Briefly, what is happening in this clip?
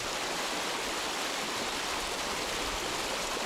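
Mountain river rushing steadily, an even, unbroken sound of running water.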